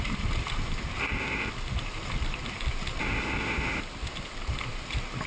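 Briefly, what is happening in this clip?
Mountain bike riding over a rooty dirt trail: a steady low rumble of the bike jostling over the ground mixed with wind buffeting the microphone.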